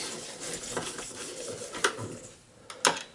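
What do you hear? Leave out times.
Phillips screwdriver turning the CPU heatsink's retaining screws down into the motherboard: small metallic clicks, ticks and scrapes over rustling.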